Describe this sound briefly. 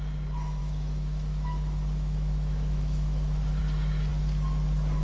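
Steady low electrical hum from the auditorium's sound system, growing gradually louder, with faint scattered murmurs in the room.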